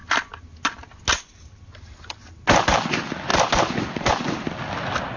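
Spike's Tactical "Crusader" AR-15 rifle firing. A few spaced sharp shots come in the first second and a half, then a quick string of louder shots about halfway in, each followed by an echoing tail.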